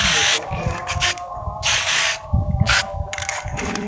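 Aerosol spray-paint can (pilox) hissing in several short bursts, the longest at the start, while a red distance marking is sprayed onto a concrete drain wall.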